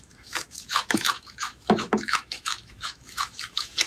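Close-miked chewing: crisp, irregular crunches as a bite of raw green chilli is chewed, the loudest about a second and one and a half seconds in.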